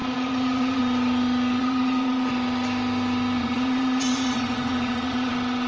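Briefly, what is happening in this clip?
Vertical hydraulic paper scrap baler's pump motor starting just after the button press and running with a steady hum as the ram lifts off the compressed bale.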